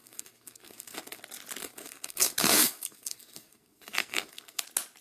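Packing tape being peeled and torn off a parcel, with crinkling of the packaging. One long, loud tear comes a little past the middle, and short crackles follow near the end.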